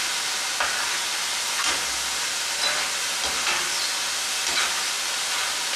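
Rice-flour murukku spirals deep-frying in hot oil with a steady sizzle, while a perforated metal skimmer turning them clicks lightly against the pan several times.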